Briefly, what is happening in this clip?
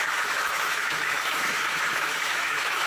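Running noise of a train on rails, played back at triple speed, so it comes out as a dense, rushing hiss.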